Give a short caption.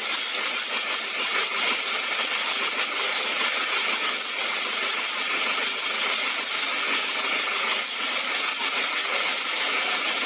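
High-pressure washer jet spraying steadily onto a motorcycle's wheels and frame and the wet concrete floor, a continuous loud hiss with no pauses.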